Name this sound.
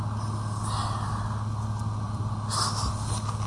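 vehicle engine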